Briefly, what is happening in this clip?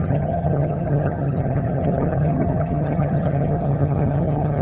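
Muffled underwater rumble and bubbling picked up through a camera's waterproof housing, with scuba divers' exhaled air bubbling from their regulators.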